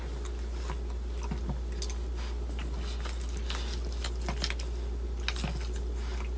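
Boston Terrier mother chewing and licking at her newborn puppy, a string of small irregular wet clicks and smacks: she is chewing through the umbilical cord and cleaning the pup.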